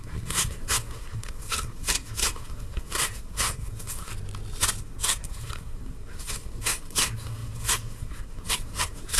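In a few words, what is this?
vegetable peeler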